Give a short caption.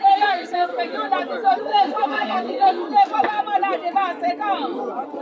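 A man speaking into a hand microphone, his voice amplified, over the chatter of a crowd.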